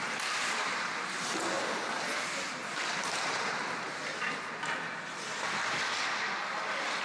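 Ice hockey game in an indoor rink: a steady wash of rink and crowd noise, broken by several sharp knocks of sticks and puck against the ice and boards.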